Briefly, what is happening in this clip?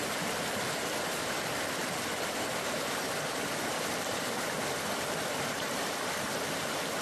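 Running stream water flowing steadily, a continuous rushing hiss.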